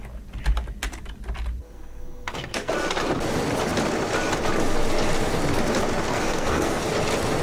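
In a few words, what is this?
computer keyboard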